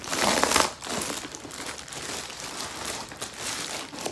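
Plastic poly mailer bag crinkling and rustling as it is pulled open and handled, loudest about half a second in.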